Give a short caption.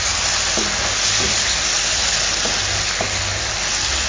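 Chicken wings sizzling in a sauce reduced to a thick, sticky glaze in a nonstick wok, stirred with a wooden spatula that taps and scrapes against the pan.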